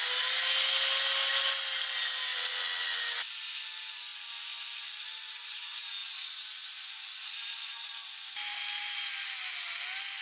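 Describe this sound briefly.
Small power sander with a sanding disc grinding the metal body of a pneumatic nailer.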